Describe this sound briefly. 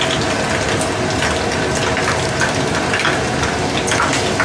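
Hot frying oil in a frying pan sizzling and crackling around leftover tempura batter bits.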